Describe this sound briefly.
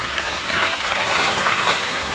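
Express passenger coach running at high speed, heard from its open doorway: a steady rush of wind and rolling wheels on the rails, with scattered clatters.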